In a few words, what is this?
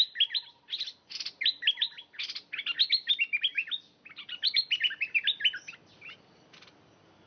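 bulbul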